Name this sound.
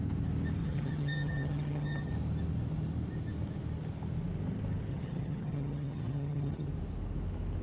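pickup truck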